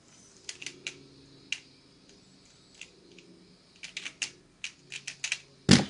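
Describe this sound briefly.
Plastic Pyraminx puzzle being turned by hand.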